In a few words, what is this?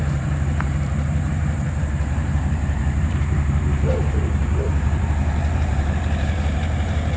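diesel engine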